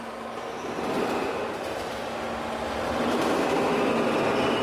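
New York City subway train rumbling through the station, growing markedly louder about three seconds in as it draws near, with a thin, steady, high wheel or brake squeal over the rumble.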